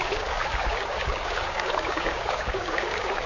Soundscapes > Nature
FX River 03
Recorded at Jacobsburg State Park in PA.
babbling, brook, creek